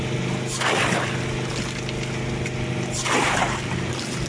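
Water gushing and splashing in regular surges about every two and a half seconds from a Bunyip PA13 hydraulic ram pump test rig working off a 5 m standpipe fall. A steady low hum runs underneath.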